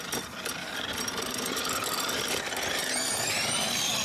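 Small electric scooter motor whirring, getting louder and rising in pitch near the end, with a single sharp click about a third of a second in.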